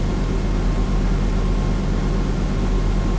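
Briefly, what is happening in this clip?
Steady background hiss with a low electrical hum and no distinct events: the recording's room and microphone noise.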